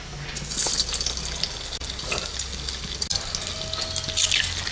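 Hot oil in a pan sizzling and crackling as soya-meat balls are dropped in to deep-fry, with a few sharper spits and crackles.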